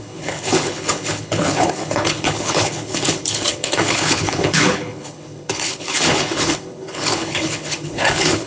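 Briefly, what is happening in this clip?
Kitchen handling sounds: irregular knocks, taps and rustles as hands work a cardboard carton, a whole fish and a roll of cling film on the countertop, with a faint steady hum underneath.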